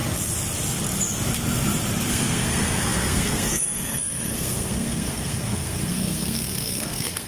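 Steady road traffic noise from passing cars and motorbikes. The background changes abruptly about three and a half seconds in.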